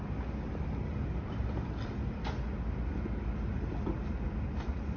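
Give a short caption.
Rear-loading garbage truck's engine running steadily at the curb, with a few sharp knocks and rustles as trash bags are thrown into the hopper.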